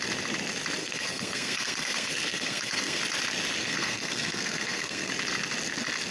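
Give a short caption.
Bicycle rolling along a gravel path: a steady crunch of tyres on grit and small stones, dense with small clicks.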